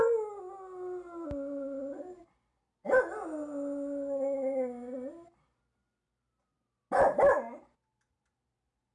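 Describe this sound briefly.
A small dog howling in response to sirens: about four long howls, each sliding down in pitch, broken by short yips and barks.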